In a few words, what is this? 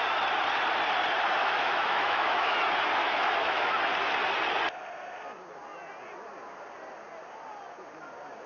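crowd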